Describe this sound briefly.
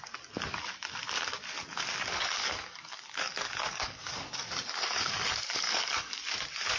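A packaging bag being torn open and handled.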